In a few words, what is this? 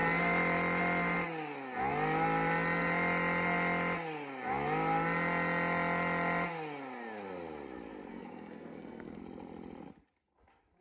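brush cutter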